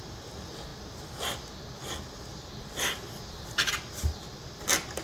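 A cat's claws scratching and rubbing against the inside of a cardboard box in a handful of short, faint strokes, with a soft low thump about three and a half seconds in.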